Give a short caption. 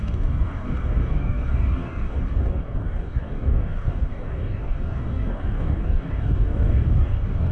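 Motorcycle riding along a dirt road: a steady, deep rush of wind on the microphone and road noise.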